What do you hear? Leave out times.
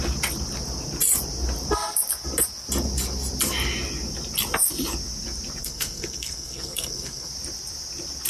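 Eating sounds up close: spicy instant noodles slurped off a fork and chewed, in repeated short wet bursts.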